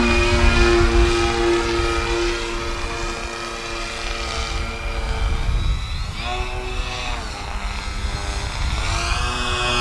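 Twin electric brushless motors (Surpass Hobby C3548 900KV) turning 12x6 propellers on a scale RC model of the Aero MB-200 bomber, giving a steady propeller hum as it flies. The sound fades toward the middle, then the pitch swells up and back down twice, around six and nine seconds in, as the model passes.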